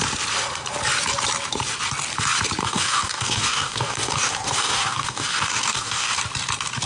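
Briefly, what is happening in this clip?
Chopped onions, tomatoes, garlic and green chillies being mixed by hand with ajwain seeds in a pot.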